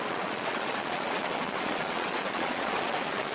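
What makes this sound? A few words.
stream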